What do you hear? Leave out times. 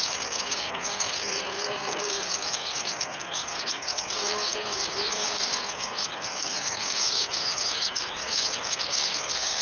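A chorus of stridulating insects: a continuous, rapidly pulsing, high-pitched chirring.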